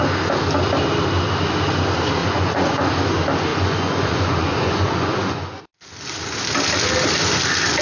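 Beaten eggs sizzling in hot oil in a nonstick frying pan as a wooden spatula stirs and scrapes them, with small ticks of the spatula against the pan. The sound drops out briefly about five and a half seconds in and comes back as a brighter, louder sizzle.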